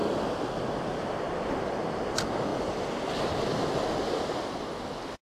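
Small waves breaking and washing up a sandy beach, with wind buffeting the microphone. A single faint click about two seconds in, and the sound cuts off suddenly near the end.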